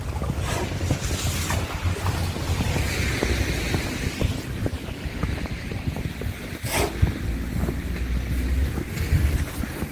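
Footsteps trudging through deep snow and slush, crunching irregularly, with wind rumbling on the microphone.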